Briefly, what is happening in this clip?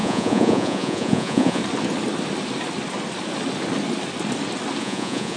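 Heavy rain with thunder rumbling in the background.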